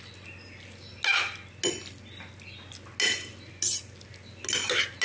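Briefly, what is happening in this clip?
A metal fork clinking and scraping against a bowl while stirring noodles: about half a dozen sharp clinks at irregular spacing, with a faint steady hum underneath.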